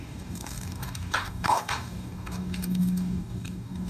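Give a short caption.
Metal hand tool clinking and scraping against the drain bolt and frame of a lawn edger while it is fitted to loosen the oil drain plug.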